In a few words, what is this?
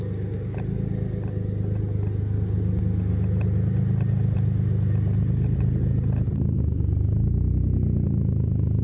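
car engine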